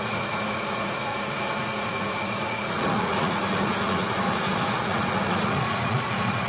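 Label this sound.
lathe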